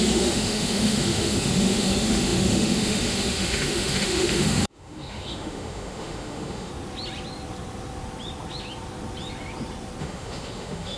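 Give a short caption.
Small birds chirping.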